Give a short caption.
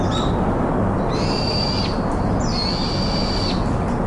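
Birds calling.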